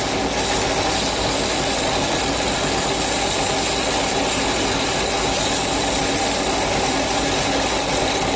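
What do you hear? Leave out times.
Bench drill press motor running steadily under load, with several steady humming tones over a steady whirr.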